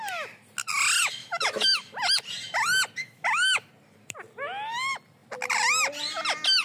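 Rose-ringed parakeet screeching: a run of short, shrill calls that each rise and then fall in pitch, about two a second, with a brief pause a little past the middle.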